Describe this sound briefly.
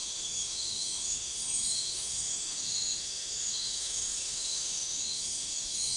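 Rainforest insect chorus.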